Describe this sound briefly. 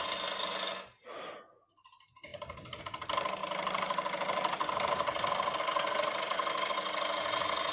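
Bowl gouge cutting the inside of a wet, freshly harvested cedar bowl blank spinning on a wood lathe.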